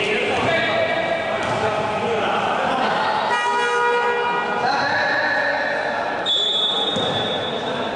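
Indoor basketball game: a ball bouncing on the court amid voices of players and spectators echoing in the hall. A few held high-pitched tones stand out from about halfway through.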